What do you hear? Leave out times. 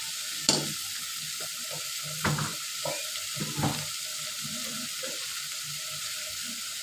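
Chicken pieces sizzling as they fry in a stainless steel pot, with a metal spatula scraping and clinking against the pot.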